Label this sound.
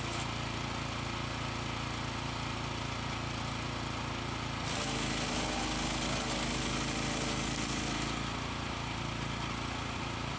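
wood chipper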